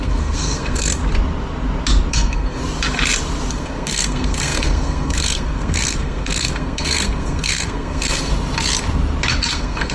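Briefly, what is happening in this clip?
Ratcheting torque wrench tightening bolts on a transfer case to 30 foot-pounds.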